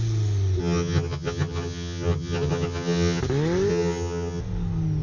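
A Honda Civic hatchback's engine, running with its hood open, is revved twice. The pitch climbs briefly about half a second in, then higher around three and a half seconds in before dropping back, with sharp popping cracks in between.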